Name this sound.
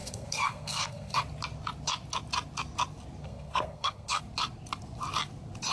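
spoon and mortar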